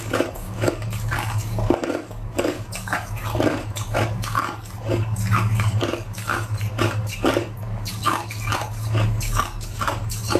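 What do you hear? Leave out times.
White crushed ice crunching as it is bitten and chewed, heard close up.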